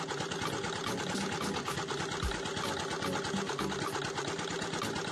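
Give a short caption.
Small motor of a miniature model sugarcane juicer running steadily, driving its rollers by a belt as they crush stalks.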